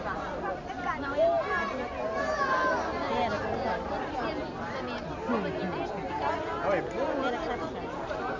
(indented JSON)
{
  "title": "lisbon goethe institut - children party",
  "date": "2010-07-02 18:00:00",
  "description": "party with many children in the garden of goethe institute.",
  "latitude": "38.72",
  "longitude": "-9.14",
  "altitude": "69",
  "timezone": "Europe/Lisbon"
}